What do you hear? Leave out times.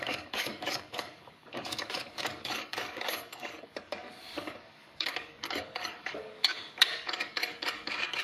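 Irregular metallic clicking and clattering of a wrench and parts being handled on an industrial sewing machine's servo motor, as it is bolted and adjusted for belt tension.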